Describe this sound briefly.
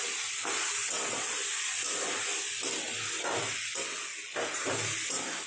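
A metal spatula scrapes and knocks against a metal kadhai, stirring brown chickpeas in oil and masala.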